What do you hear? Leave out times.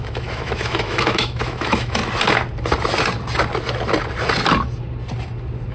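Cardboard rustling and scraping as small lighter boxes are pulled from a shipping box, with light knocks as they are set down on a wooden table.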